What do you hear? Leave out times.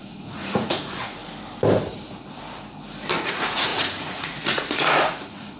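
Marker pen rubbing on a whiteboard as strokes are drawn.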